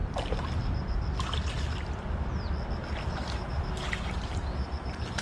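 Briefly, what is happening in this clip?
A hooked fish splashing and thrashing at the water surface in several short splashes while it is played on the line, over a steady low rumble of wind on the microphone. A faint, rapid pulsing high tone comes and goes.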